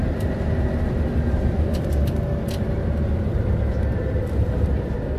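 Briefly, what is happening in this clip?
Scania N94UD OmniDekka double-decker bus with ZF automatic gearbox driving, heard from on board.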